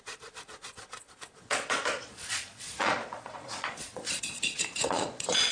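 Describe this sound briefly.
Block of grana padano rubbed on a cheese grater over a glass bowl.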